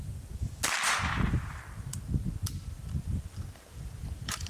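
.22 rifle fired once about a second in: a sharp crack with a short decaying tail. A couple of light sharp clicks follow, and a quick cluster of clicks comes near the end.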